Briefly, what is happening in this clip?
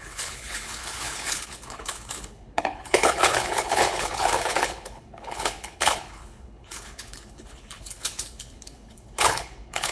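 Plastic toy kitchen utensils clattering and rattling into a plastic storage bin as they are dropped and sorted in by hand.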